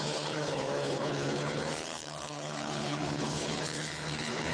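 500cc grasstrack sidecar outfits racing past on a dirt track, several engines running hard at high revs with their pitch wavering up and down. The noise eases briefly about two seconds in.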